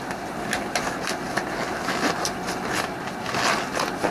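Blue nitrile gloves being pulled onto the hands: irregular crackling and light snaps of the thin rubber, the loudest snap a little before the end.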